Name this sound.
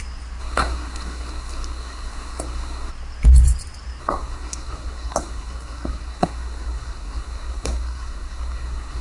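clicks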